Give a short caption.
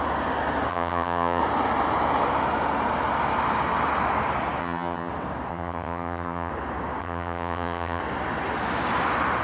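Road traffic going by: a hiss of tyres and engines that swells and fades several times as vehicles pass.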